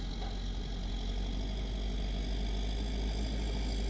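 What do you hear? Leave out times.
New Holland B95 backhoe loader's diesel engine running under load as the machine pushes dirt with its front bucket, growing louder as it comes close.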